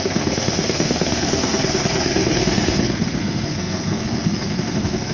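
Double-acting slide-valve model mill engine running on compressed air, with a rapid, even beat of exhaust puffs and mechanical clicking over a steady hiss of air. It gets a little quieter about two and a half seconds in.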